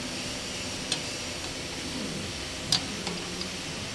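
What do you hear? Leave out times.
Steel ring spanner turning a nut at the base of a tank turret's collector ring: a scattering of short, sharp metal clicks and taps.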